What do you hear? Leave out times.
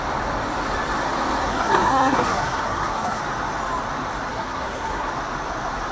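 City traffic heard from inside a car: a steady wash of engine and road noise from surrounding vehicles, swelling a few times as louder vehicles pass close by.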